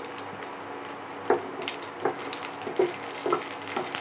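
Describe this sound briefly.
Green chillies, cumin and asafoetida sizzling in hot oil in a non-stick frying pan, with a wooden spatula stirring and knocking against the pan now and then.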